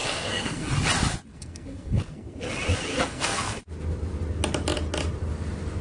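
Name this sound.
electric drill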